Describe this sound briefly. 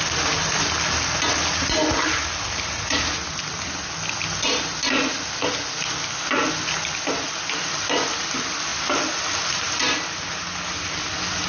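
Sliced onions and chicken gizzards sizzling in a frying pan while a spatula stirs them, knocking and scraping against the pan at irregular intervals over a steady frying hiss.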